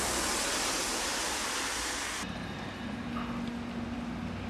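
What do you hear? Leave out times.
Heavy dump truck passing on a wet road: its engine running under loud tyre hiss from the wet asphalt.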